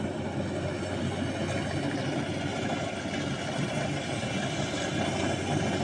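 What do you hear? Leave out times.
Kubota DC-70 rice combine harvester's diesel engine running steadily as it cuts rice, a constant low drone over a mechanical hum, growing slightly louder as the machine approaches.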